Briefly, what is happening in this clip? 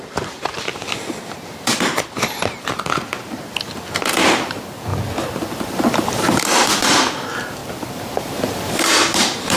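Adhesive vinyl decal and its paper backing crackling and rustling as they are peeled apart and handled. Irregular crisp crackles run throughout.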